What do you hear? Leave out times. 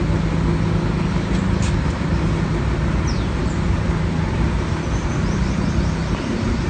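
Outdoor ambience.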